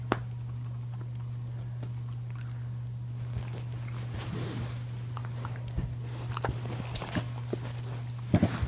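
Small dog biting and mouthing a plush pillow-pet toy: scattered soft clicks and scuffles of teeth and paws on fabric, busier in the second half and loudest near the end. A steady low hum runs underneath.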